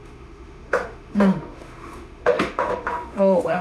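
A few sharp clinks of a spatula against a stainless steel stand-mixer bowl as thick cake batter is scooped out, mixed with two short bits of a voice.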